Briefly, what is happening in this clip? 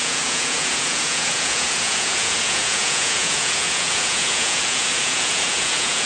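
Fudo Waterfall's water falling and splashing, a steady, even rush that barely changes.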